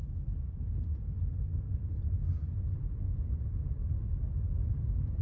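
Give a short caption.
Steady low rumble of a car driving, with its engine and road noise heard from inside the moving vehicle.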